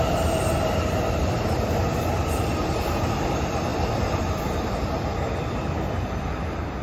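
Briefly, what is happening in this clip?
JR East E233-series Chūō Line electric commuter train passing: a steady rumble of wheels on rail with a faint whine that slides in pitch.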